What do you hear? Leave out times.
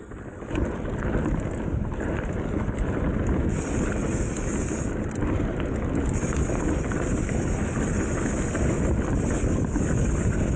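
Wind buffeting the camera microphone over the rumble of a Commencal Meta HT hardtail mountain bike's tyres rolling on a dirt trail, with frequent small clicks and rattles from the bike.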